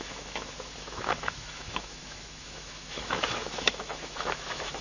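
Printed paper sheets rustling and crackling as they are handled and turned, in two spells of a second or two each.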